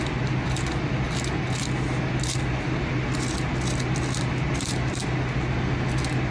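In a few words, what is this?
wood carving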